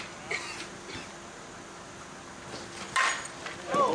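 A slowpitch softball bat hits the ball with a sharp, ringing ping about three seconds in, the loudest sound here. A smaller sharp click comes just after the start.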